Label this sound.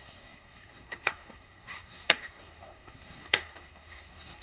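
electric motor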